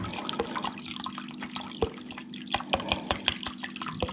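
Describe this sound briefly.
Liquid poured from a bottle into a part-filled plastic measuring jug.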